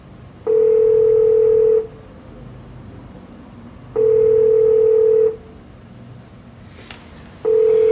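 Telephone ringback tone: a steady low tone about a second and a half long, sounding three times at even intervals, as a call rings out waiting to be answered. The third tone is cut short just before the end.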